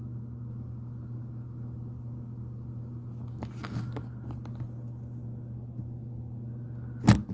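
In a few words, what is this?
knocks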